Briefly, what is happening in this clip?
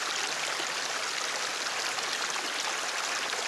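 Shallow stream flowing steadily over stones, a constant hiss of running water with small scattered splashes.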